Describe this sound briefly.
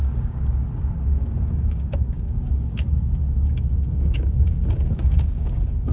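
Steady low rumble of a car driving: engine and tyre noise on the road.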